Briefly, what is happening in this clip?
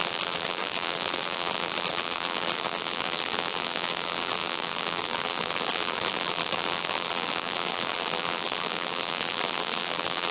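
Steady rain falling, a recorded rain ambience laid over the footage.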